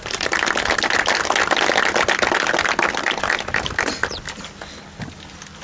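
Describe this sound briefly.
A crowd applauding.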